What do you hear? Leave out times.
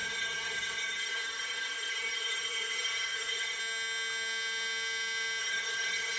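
Steady electric motor whine with many high overtones, holding one pitch and level with no break.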